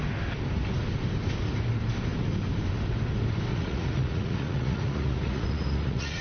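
Freight train's double-stack well cars rolling past close by, a steady low rumble of steel wheels on rail. About five and a half seconds in, a high-pitched wheel squeal of several steady tones sets in.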